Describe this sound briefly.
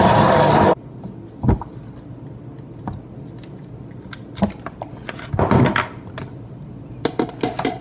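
Red KitchenAid immersion blender puréeing roasted red peppers in its tall beaker.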